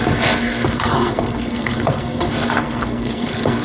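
Pasta in a creamy tomato sauce simmering in a pan: a faint bubbling haze with a few soft pops, over a steady low hum.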